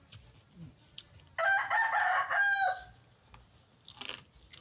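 A rooster crowing once, about a second and a half long, starting a little over one and a half seconds in.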